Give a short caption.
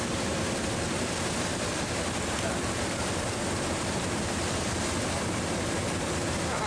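A fishing boat's engine running steadily at low speed as the boat moves along, with a constant low drone.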